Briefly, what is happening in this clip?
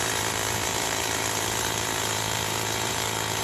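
Electric demolition hammer running continuously, hammering into the ground, with a steady motor hum under the rattle.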